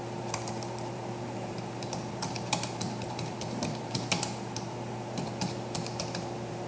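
Typing on a computer keyboard: irregular key clicks in short runs, over a steady low background hum.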